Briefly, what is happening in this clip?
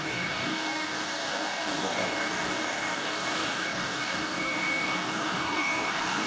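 Altus AL 767 7.2-volt cordless handheld vacuum cleaner running steadily, a constant whine over rushing air.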